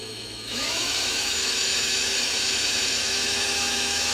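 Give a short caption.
Cordless drill turning a thread tap into the stripped screw hole of a metal electrical box, to cut new threads.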